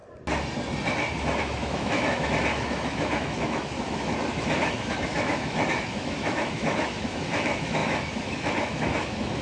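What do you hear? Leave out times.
Kamakhya–LTT Superfast Express passing close by at speed: a loud, steady rumble of coach wheels on the rails with rapid clickety-clack over the rail joints.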